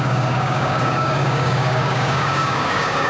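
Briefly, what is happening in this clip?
Metrolink commuter train passing at speed: the bilevel coaches' wheels running steadily on the rails.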